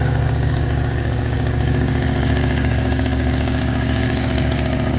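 Boat engine running steadily at an even speed, a low drone with no change in pitch.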